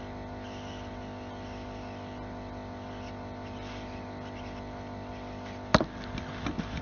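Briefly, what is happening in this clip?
Hot-air plastic welder's blower running with a steady hum.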